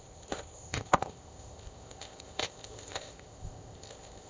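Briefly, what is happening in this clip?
Scattered light clicks and knocks of hard plastic being handled: a Bruder toy excavator's plastic track frame, with small geared motors and gear wheels fitted, is turned over and repositioned.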